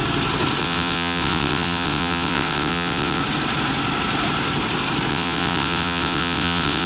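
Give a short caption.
JCB 3DX backhoe loader's diesel engine running steadily as the backhoe digs.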